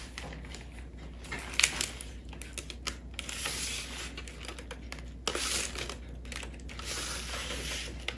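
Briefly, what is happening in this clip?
Thin vacuum-formed plastic mold being flexed and peeled away from a cast sugar piece: faint crinkling of the plastic with scattered sharp clicks as the sugar releases.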